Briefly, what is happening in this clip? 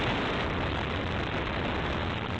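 Loud, steady rush of wind and motor noise heard from on board a radio-controlled model airplane in flight.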